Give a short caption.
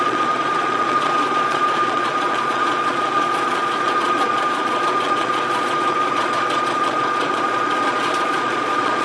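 Vertical milling machine running steadily with a constant whine, its drill bit cutting into a welded aluminum 1947 Harley-Davidson EL knucklehead engine case.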